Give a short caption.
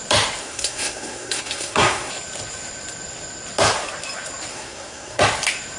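Wood being chopped with a blade.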